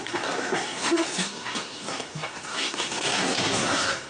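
Footsteps and the rustle of clothes and sofa cushions as a person hurries in and throws herself onto someone lying on a sofa, with soft whimpering voice sounds. The loudest rustle comes near the end.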